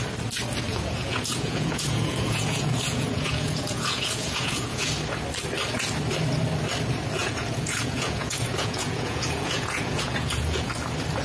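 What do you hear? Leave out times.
Close-miked chewing of noodles and boiled egg, with many short wet mouth clicks and slurping of noodles.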